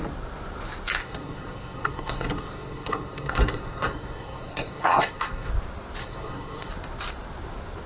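Irregular light metallic clicks and taps as a small steel pin is handled and loosened from a drill chuck on a small motor's shaft, with one sharper click about halfway through.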